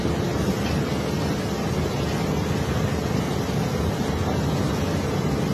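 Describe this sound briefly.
A steady engine drone with rushing water from hoses washing down crushed iron ore.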